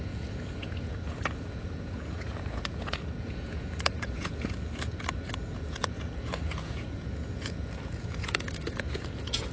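Baby raccoon eating dry kibble from a metal tray: irregular crunching and small clicks of pellets against the tray, over a low steady hum.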